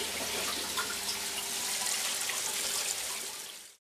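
Water trickling and splashing into an aquaponics fish tank, a steady flow with small drips, fading out just before the end.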